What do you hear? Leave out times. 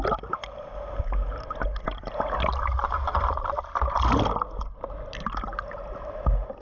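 Water sloshing and gurgling around the camera as a snorkeler swims.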